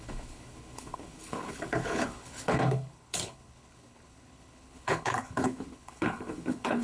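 Handling noise: scattered clicks, knocks and light clattering, in two bunches with a quiet stretch of about a second and a half between them.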